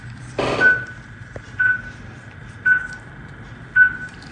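Anaesthetic monitor beeping steadily, one short high beep just under once a second, in time with the anaesthetised dog's pulse. A brief rustle of handling just under a second in.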